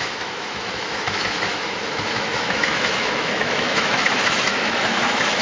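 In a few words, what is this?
diesel train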